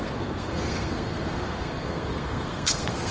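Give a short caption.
Steady outdoor background ambience, a low even rumble like distant traffic.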